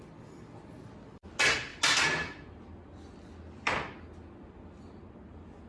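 Three sharp knocks on a kitchen work table, each with a short ringing tail: two loud ones close together about one and a half seconds in, and a softer one near four seconds.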